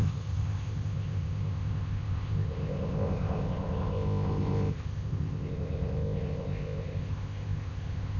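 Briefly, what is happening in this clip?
Cummins M11 Select Plus diesel of a Freightliner FLD working up through the gears of an 18-speed transmission, heard from inside the cab.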